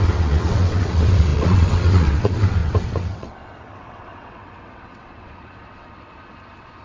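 Loaded coal train of hopper cars rolling past: a steady low rumble with a few sharp wheel clicks. It cuts off suddenly about three and a half seconds in, leaving only a faint steady hum.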